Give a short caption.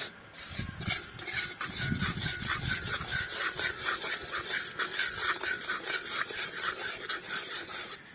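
A metal fork scraping grated coconut into boiling jaggery syrup in an iron kadai and stirring it, the fork clicking against the pan and plate. First come scattered taps and scrapes.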